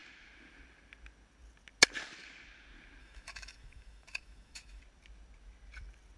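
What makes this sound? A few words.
rifle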